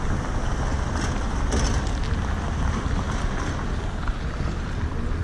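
Wind buffeting the microphone in a steady low rumble, over a faint background of street noise.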